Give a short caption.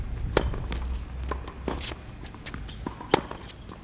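Tennis rally on a hard court: sharp pops of racket strings striking the ball.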